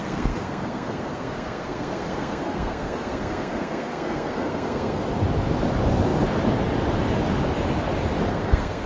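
Steady rushing noise of ocean water and wind on the microphone, swelling in gusts, with a single sharp click shortly before the end.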